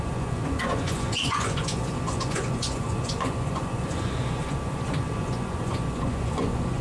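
Small plastic stirrer swishing and dripping in the water of a small plastic sea-monkey tank, with scattered light clicks and splashes, the loudest about a second in.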